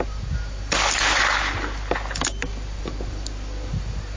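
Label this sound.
rifle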